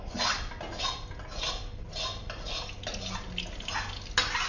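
Cooking oil poured from a bottle into an empty metal wok, with clinks of metal kitchenware in short bursts a few times a second and one sharper clank near the end.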